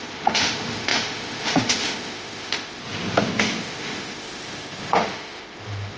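Irregular knocks and taps of a plastic mixing bowl being handled and set on a wooden shelf, with the soft sound of hands mixing and kneading flour dough in it.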